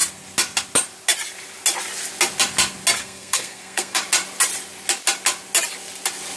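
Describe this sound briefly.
Metal spatula chopping and scraping scrambled eggs and bacon on a steel flat-top griddle.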